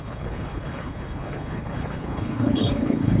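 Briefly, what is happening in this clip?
City street traffic heard from a moving motorbike.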